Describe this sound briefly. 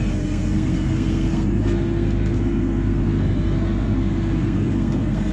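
JCB 4CX backhoe loader's diesel engine running steadily while the backhoe works, its steady drone wavering slightly in pitch.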